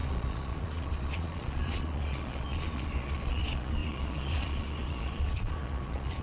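Lettuce leaves being snapped off and handled, irregular crisp snaps and rustles, over faint outdoor background with a steady faint tone.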